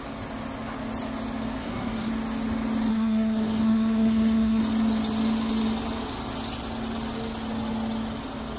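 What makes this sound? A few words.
vehicle engine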